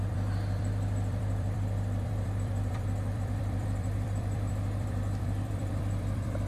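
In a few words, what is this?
vehicle engine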